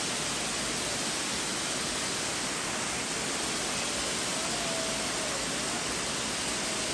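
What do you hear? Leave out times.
Water pouring steadily over a river weir: a constant, even rush of white water.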